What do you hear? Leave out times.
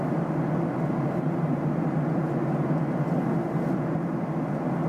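Steady drone of an airliner in cruising flight, heard inside the cabin: engine and airflow noise, unchanging throughout.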